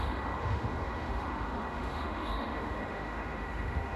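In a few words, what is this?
wind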